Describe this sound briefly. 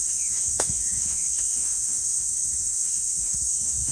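A steady high-pitched chorus of insects, with scattered rustles and soft knocks from a canvas tent and a rucksack being handled.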